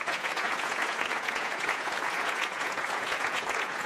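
An audience applauding steadily, many hands clapping, welcoming a speaker to the front.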